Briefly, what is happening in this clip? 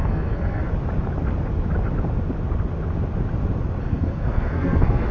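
Wind buffeting the microphone of a camera riding on a moving vehicle, a steady low rumble mixed with road noise.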